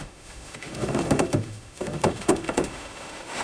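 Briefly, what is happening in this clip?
Irregular clicks, knocks and short creaks from the hand crank and dragsheet mechanism of a Haul-Master truck bed cargo unloader being cranked under a load of about a ton of garden soil.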